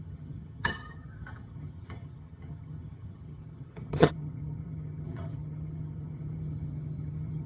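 A plate clinks down onto the glass turntable of a EuropAce microwave oven about half a second in; a few seconds later the door latches shut with a loud click, the loudest sound, and the oven starts running with a steady hum.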